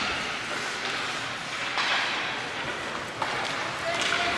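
Ice hockey game sound: skates scraping and hissing across the ice in repeated swells every couple of seconds, over the chatter of spectators.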